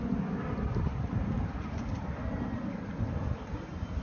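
Doves cooing softly over a continuous low rumble.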